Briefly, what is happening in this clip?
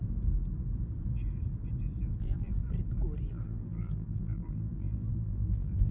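Steady low rumble of a car's engine and tyres on the road, heard from inside the moving car.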